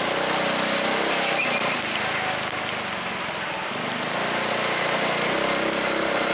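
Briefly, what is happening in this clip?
Vehicle engine rising and falling in pitch as it speeds up and eases off several times, over a steady hiss of tyres on a wet road.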